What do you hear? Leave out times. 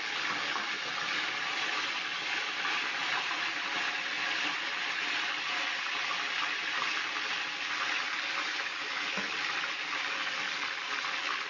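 Sliced, marinated liver deep-frying in hot oil.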